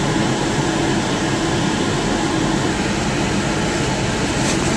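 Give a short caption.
Steady mechanical hum with an even hiss, the sound of a running fan or appliance in the room.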